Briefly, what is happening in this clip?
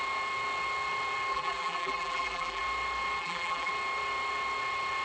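Wilton 2456 geared-head pneumatic drill press: air hissing that gets louder in steps.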